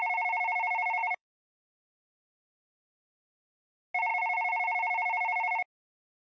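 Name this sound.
telephone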